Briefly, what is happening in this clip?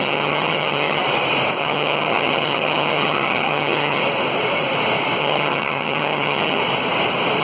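Steady rushing noise of machinery running.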